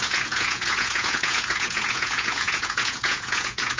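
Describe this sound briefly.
Small group of people applauding, a dense, steady patter of claps.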